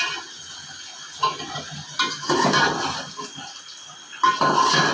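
Slotted metal spoon scraping and knocking against an aluminium cooking pot as chicken and whole spices are stirred, in several short bursts of clatter.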